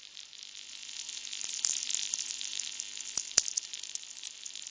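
Audio from a VLF E-field receiver: crackling static hiss with a steady buzz of mains-hum harmonics and a few sharp clicks about one and a half to three and a half seconds in. The crackle is rain striking the receiver's antenna, and the hum is electrical interference picked up from the nearby power supply. It cuts off suddenly near the end.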